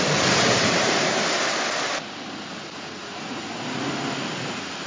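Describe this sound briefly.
Land Rover Defender 90 P300 with its 2.0-litre four-cylinder engine driving through mud, tyres churning and splashing, under a rushing, wind-like noise.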